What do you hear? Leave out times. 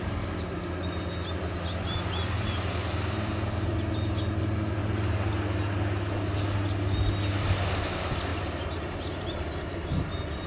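Motorboat engine droning steadily in the distance as the boat runs at speed across the water.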